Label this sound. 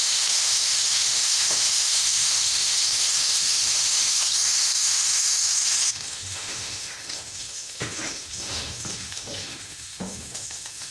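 frying food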